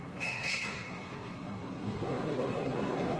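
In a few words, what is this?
metal clanks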